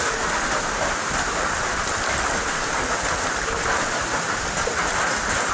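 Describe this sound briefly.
Rain falling steadily, a constant hiss with scattered small drop ticks.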